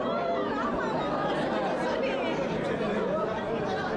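Crowd chatter: many people talking at once in a large room, a dense steady babble of overlapping voices.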